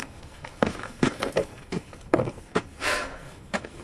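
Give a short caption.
Footsteps and clothes rustling as a person gets up and moves about to go outside, with scattered knocks and clicks.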